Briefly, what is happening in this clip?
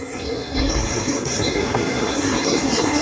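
Short high chirps, bird-like, scattered over a steady low hum and background noise.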